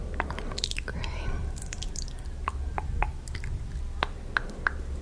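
Wet ASMR "spit painting" mouth sounds close to the microphone: soft, irregular spit clicks and smacks, a few each second.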